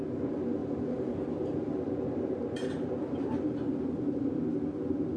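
Steady drone of a forced-air propane furnace burner, its blower salvaged from a microwave oven, with a single sharp metallic clink about two and a half seconds in.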